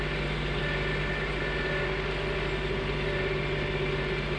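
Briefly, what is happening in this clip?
John Deere 2032R compact tractor's three-cylinder diesel engine running steadily, with a higher tone that drops out and comes back a few times.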